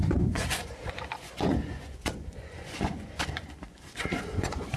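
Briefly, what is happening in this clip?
Handling a PVC-pipe logbook tube: irregular knocks and scrapes of the plastic pipe against rock.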